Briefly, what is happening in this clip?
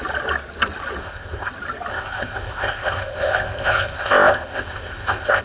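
Water rushing and splashing along the hull of a small wooden sailing dinghy under way, with louder slaps of spray several times as the bow meets waves.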